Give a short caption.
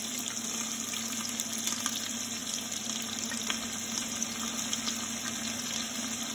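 Diced onion and celery sizzling in hot oil in a large stainless-steel pot: a steady hiss with frequent small crackles, over a low steady hum.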